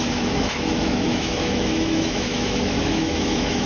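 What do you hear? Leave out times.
Scrap radiator shredding and hammer-crushing separation line running: a twin-shaft shredder, hammer crusher and conveyor. The noise is loud and steady, with a few held hums.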